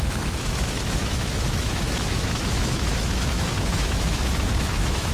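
Large wildfire burning: a steady low rumble with dense crackling throughout.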